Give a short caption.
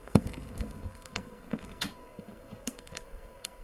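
Irregular clicks and knocks from a camera being handled and tipped down toward a soup bowl.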